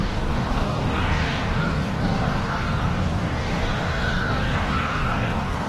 Cianjhen District, Kaohsiung - Primary side
Primary side, Sony PCM D50
高雄市 (Kaohsiung City), 中華民國, 5 April 2012, ~14:00